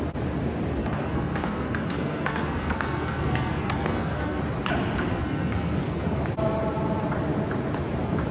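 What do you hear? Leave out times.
Table tennis rallies: the celluloid-type ball clicking sharply off rubber-faced paddles and bouncing on the table, many clicks in quick back-and-forth runs, over a steady low hum.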